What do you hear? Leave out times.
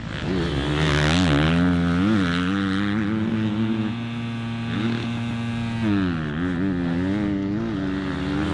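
Dirt bike engines on a motocross track revving up and down, the pitch climbing and dropping again and again through corners and jumps.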